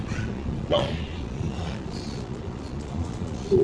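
Dark wheat beer poured slowly from a bottle into a tall glass, faint, with a short sharp sound about a second in.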